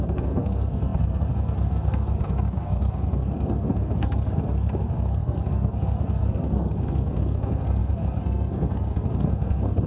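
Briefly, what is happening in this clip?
Cessna Skylane's six-cylinder piston engine running at low taxi power: a steady low drone from the engine and its slowly turning propeller.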